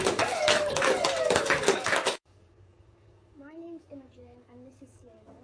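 A small group clapping hands in a classroom, with a child's voice whooping over the applause; the clapping cuts off abruptly about two seconds in. Faint voices follow.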